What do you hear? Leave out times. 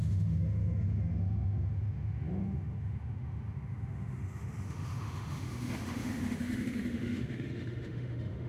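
Engines of modified cars crawling along in a street cruise: a steady, loud low exhaust rumble, with a few short revs rising in pitch.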